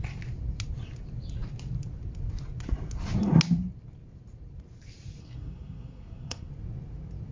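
Kindling and firewood crackling as a fire catches in a barrel stove's firebox, with scattered sharp pops. About three seconds in, a log is laid onto the fire with a short scraping knock against the wood.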